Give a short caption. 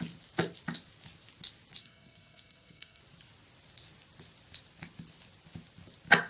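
Metal spoon stirring and scraping a thick, sticky paste in a small glass jar: faint scrapes and soft clicks throughout.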